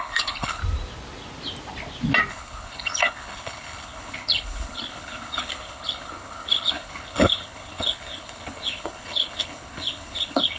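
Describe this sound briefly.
Tea being poured into small glass tea glasses in several pours, with clinks of spoons and glass on saucers.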